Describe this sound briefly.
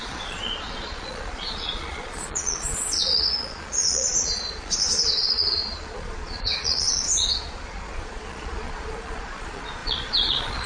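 Woodland songbirds chirping and singing in many short phrases, over the low steady wash of water stirred by an electric narrowboat's propeller, with a faint steady hum.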